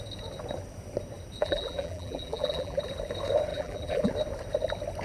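A hooked catfish splashing and thrashing in shallow water at the bank as it is reeled in: a run of small, irregular splashes and scrapes.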